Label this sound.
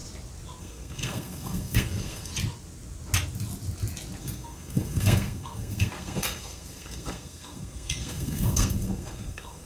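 paint roller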